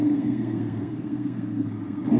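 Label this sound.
car exhaust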